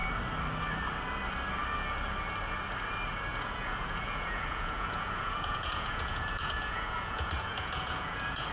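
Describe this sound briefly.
Computer keyboard keys clicking in a few scattered presses.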